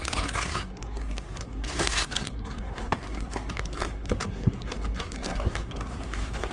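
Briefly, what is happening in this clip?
Plastic snack wrappers crinkling and rustling as hands open them and dig inside, in bursts.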